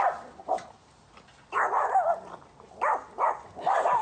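Farm dogs barking excitedly as they chase off a fox: a string of short barks with a longer one about halfway through.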